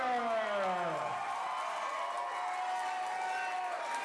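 A fight crowd cheering, with long drawn-out yells: one falling whoop in the first second and a half, then a high yell held on one note to the end.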